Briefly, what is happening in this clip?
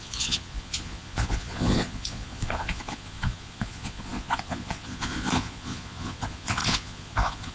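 Small die-cast toy cars and a cardboard box insert being handled.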